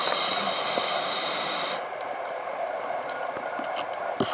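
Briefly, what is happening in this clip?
A scuba diver breathing through a regulator underwater, three slow breaths: each exhale is a bubbling rush and each inhale a high hiss from the regulator. There are a few sharp clicks.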